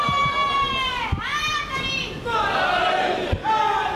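A man's voice holding long, high, drawn-out sung notes of recited verse over a PA, each note sliding down in pitch as it ends, with the gathering's voices around it.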